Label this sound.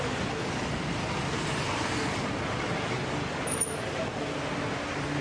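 traffic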